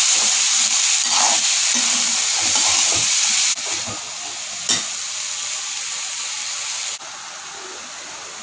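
Chickpeas sizzling as they fry in a pan, with a spoon scraping and clicking through them while they are stirred. The sizzle drops suddenly quieter a little before halfway, gives a single sharp click about four and a half seconds in, and drops again near the end.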